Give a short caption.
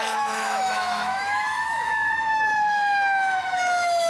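Fire engine siren wailing.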